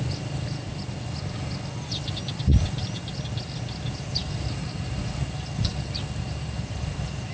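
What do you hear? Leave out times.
Birds chirping.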